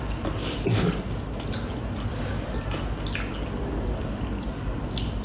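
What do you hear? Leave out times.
Eating sounds at a table: soft wet mouth and chewing sounds and scattered small clicks of a spoon against a bowl, over a low steady hum.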